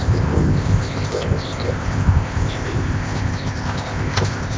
Pig field, Amners Farm, Burghfield, UK - Berkshire sow and piglets
This is the sound of a lovely Berkshire sow and her piglets in a field. These pigs are free range and get to snuffle about in the grass all day, but the little ones are very demanding, and constantly harassing mum for milk. When I was hanging out and listening, she didn't seem of a mind to give them any, and kept rounding on them to try and get them off her teats. The little squeals are the noises of baby pigs being shunted out of the way by their slightly grumpy mama, who just seemed to want to rootle in the mud in peace without the constant demands of the tiny piglets (who can blame her). It was amazing to hear the little squealy noises of the babies.
Reading, UK